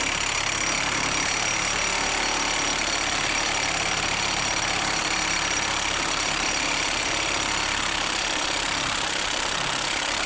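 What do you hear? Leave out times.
Milwaukee cordless impact wrench hammering on the 46 mm rear axle nut of a VW bus to break it loose and run it off.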